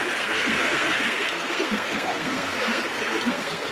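Fast-flowing floodwater rushing steadily down a flooded village lane, a continuous hiss.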